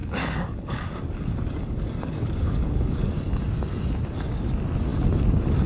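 Wind rushing over the microphone and bike tyres rumbling over a dirt forest trail at speed, with a brief hiss about half a second in and a few light knocks from the bike.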